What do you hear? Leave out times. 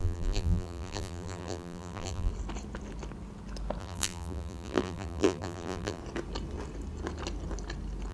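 Close-miked chewing of a mouthful of rice.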